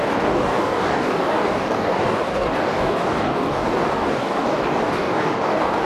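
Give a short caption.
Steady, loud wind noise on the microphone from the airflow past a hang glider in flight.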